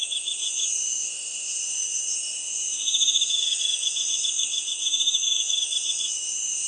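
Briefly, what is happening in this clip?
Night chorus of several singing insects.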